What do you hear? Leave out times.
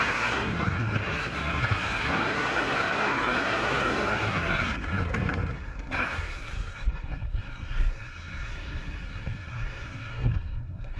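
Freefall airflow blasting over the camera microphone.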